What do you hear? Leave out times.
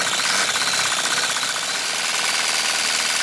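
Computerised embroidery machine stitching out satin stitches, a steady rapid needle chatter.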